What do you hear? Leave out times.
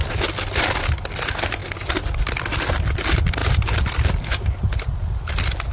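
Brown paper crinkling and rustling in gloved hands as it is stretched over the mouth of a clay pot and tied down with string.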